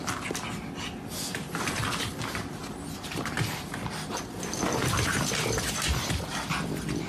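A pug and a black-and-white bulldog-type dog tugging a soft plush toy between them, with irregular dog noises and movement sounds, loudest a little past halfway.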